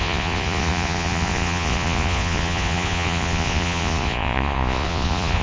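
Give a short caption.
The rebuilt engine of a J.G. Brill Model 55 interurban railcar idles steadily just after its first start, with two brief swells in loudness along the way.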